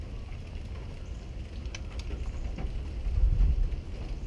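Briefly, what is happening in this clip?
Uneven low rumble of wind on the microphone.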